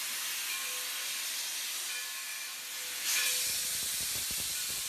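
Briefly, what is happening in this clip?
Steam locomotive No. 60 hissing steadily while standing.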